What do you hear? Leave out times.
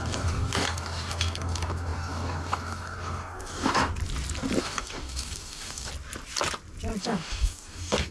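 Scattered knocks, clicks and scrapes of stones and earth being worked by hand and shovel.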